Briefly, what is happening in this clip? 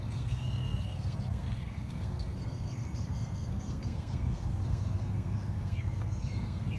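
Birds chirping and whistling in short phrases.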